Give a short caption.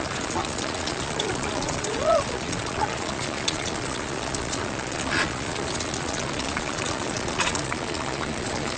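Steady heavy rain falling on a yard and pouring off a thatched roof's eaves.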